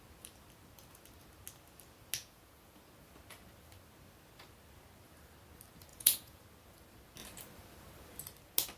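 Small plastic Lego bricks and plates clicking as they are pressed together and handled: scattered faint clicks, the sharpest about two-thirds of the way through.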